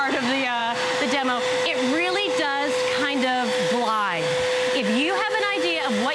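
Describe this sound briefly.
Bissell PowerGlide Lift-Off Pet upright vacuum running with a steady high motor whine as it is pushed across a hard floor, sucking up scattered debris.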